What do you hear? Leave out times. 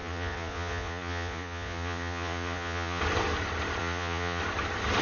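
Jeep Grand Wagoneer's carbureted AMC 360 V8 idling.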